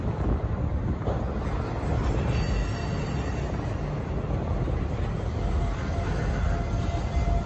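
Freight train of flatcars carrying waste containers rolling past, its steel wheels rumbling steadily on the rails. A brief high squeal comes about two and a half seconds in, and a thin wheel squeal runs through the second half.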